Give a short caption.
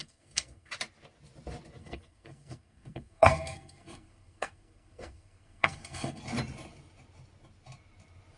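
Scattered clicks, scrapes and knocks of hands working at a drill press whose motor is not running.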